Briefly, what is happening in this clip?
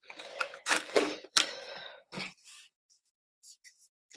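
Plastic clicks and scraping as parts are pushed back into the slots of a Framework laptop, stiff to fit.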